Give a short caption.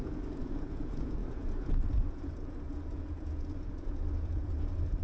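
Wind buffeting the microphone and tyre noise of a bicycle rolling along a paved cycle path.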